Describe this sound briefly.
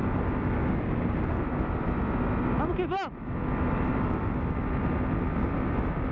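Honda CB600F Hornet's inline-four engine, fitted with an Atalla 4x1 aftermarket exhaust, running at steady cruising revs under heavy wind noise at road speed.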